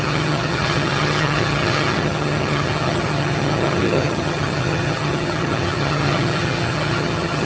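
Hot-air rework station blowing steadily over the board with a low hum, heating the A16 processor to loosen its solder so it can be pried off. A single sharp click about a second in.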